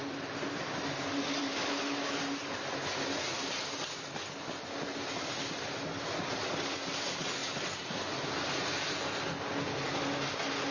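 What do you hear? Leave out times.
Freight train of double-stack container cars rolling past close by, a steady loud rumble and clatter of steel wheels on the rails with a low steady hum underneath.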